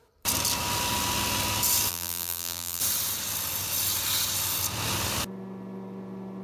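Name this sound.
welder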